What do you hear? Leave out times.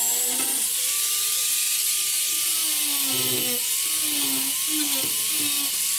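Corded angle grinder running under load, grinding down old fiberglass and filler inside a boat hull. Its motor pitch sags and recovers over and over as the disc is pressed in and eased off.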